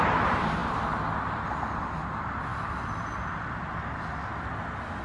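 A car passing on the road, its tyre and engine noise loudest at the start and then fading away.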